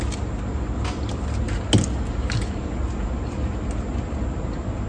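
Low steady hum with a few light mechanical clicks from the Nakamichi 680ZX cassette deck's transport mechanism, and one sharper click about two seconds in.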